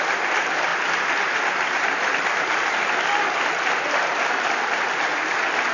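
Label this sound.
applause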